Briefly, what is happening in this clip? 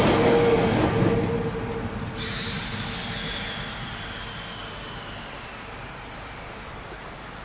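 A Matterhorn Gotthard Bahn metre-gauge train passing.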